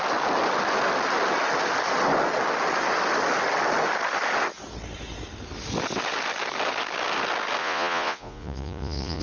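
Wind and road noise rushing past a Toyota sedan at highway speed. It drops abruptly twice, about four seconds in and again near the end, to a quieter low rumble from inside the cabin.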